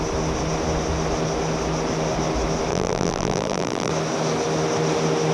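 Steady drone of a distant motorboat's engine over a constant high hiss.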